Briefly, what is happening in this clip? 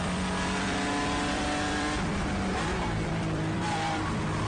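BMW E36 race car's engine at full racing load, heard from the cockpit.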